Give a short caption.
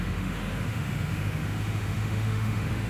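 Steady running noise of a moving road vehicle heard from inside it: a low engine drone under road and air rush.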